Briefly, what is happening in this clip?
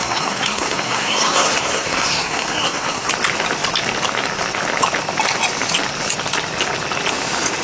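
Food sizzling and bubbling in a hot pan.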